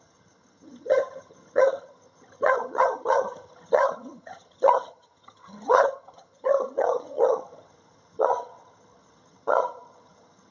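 A dog barking about fifteen times in irregular short volleys, starting about a second in and stopping a couple of seconds before the end.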